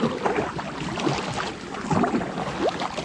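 A canoe being paddled across calm water: irregular light splashing and trickling of water around the paddle and hull, with small knocks and clicks.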